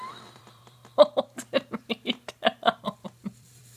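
A woman laughing: a quick run of short, clipped laughs, about six a second, lasting a couple of seconds in the middle.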